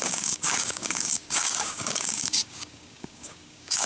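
Nano Speed micro pull-back toy car pulled backward against the track, its pull-back motor whirring in several short scraping strokes over the first two and a half seconds, then another burst near the end as the car is wound again and let go.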